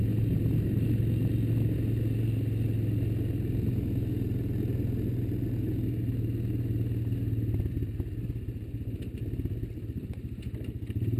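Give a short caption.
2004 Honda Recon 250 ATV's single-cylinder four-stroke engine running steadily under way across rough ground.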